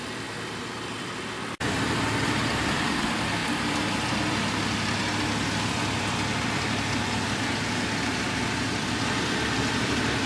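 Mahindra tractor's diesel engine running steadily with its front loader carrying a limestone block. The sound steps up suddenly louder about one and a half seconds in.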